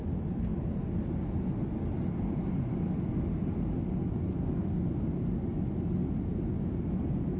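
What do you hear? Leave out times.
Steady cabin noise of a Boeing 737 jet airliner at cruise: a loud, even rush of jet engines and airflow, deep and unchanging throughout.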